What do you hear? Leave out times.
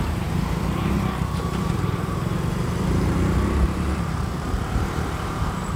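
Continuous road traffic: the engines of passing vehicles running together in a steady low rumble, with a faint engine whine that wavers up and down.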